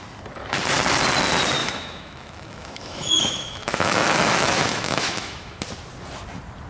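Small category 1 ground firework burning on pavement: two spells of loud hissing as it sprays sparks, each lasting a second or so, with a short high whistle just before the second one. It dies down to a faint fizz near the end.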